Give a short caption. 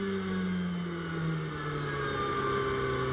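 Ferrari 488 GT3's twin-turbo V8 at racing speed, heard from inside the cockpit.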